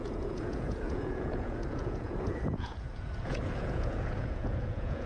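Wind rushing over the camera microphone and a 2020 Specialized Stumpjumper Evo mountain bike's tyres rolling fast over dirt and wooden ramp boards, with sharp clatters about two and a half and three and a half seconds in.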